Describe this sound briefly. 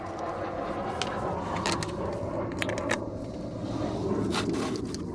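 Steady workshop background noise with scattered clicks and scrapes of gloved hands handling engine parts, the oil filler cap and a plastic funnel. The sound breaks off abruptly a few times.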